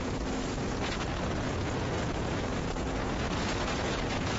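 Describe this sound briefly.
Motorboat running at speed: a steady engine hum under heavy wind rush on the microphone and water noise.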